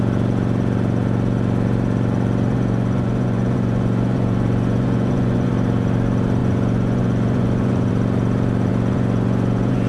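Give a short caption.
Enstrom helicopter's engine and rotor running steadily, heard inside the small cockpit in flight.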